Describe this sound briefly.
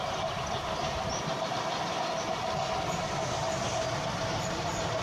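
Distant TKt48 steam tank locomotive running toward the station, its running noise steady and slowly growing louder as it approaches.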